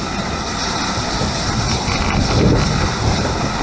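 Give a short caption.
GWR King-class four-cylinder 4-6-0 steam locomotive 6023 'King Edward II' moving slowly off shed, heard from the fireman's side of the cab.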